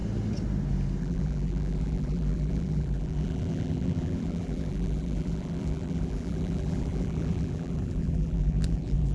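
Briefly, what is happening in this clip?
A car engine runs steadily while driving.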